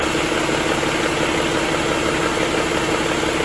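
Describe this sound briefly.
Cummins ISX15 15-litre inline-six diesel engine running steadily at idle on a test stand.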